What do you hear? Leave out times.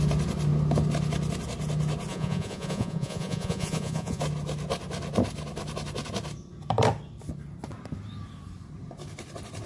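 Small brush scrubbing the soapy toe of a white football boot in quick scratchy strokes.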